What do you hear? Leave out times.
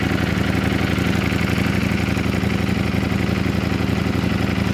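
Ducati Streetfighter V4S's V4 engine idling steadily in neutral.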